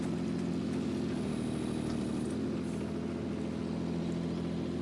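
Mini excavator's diesel engine running steadily close by as the machine is backed into position.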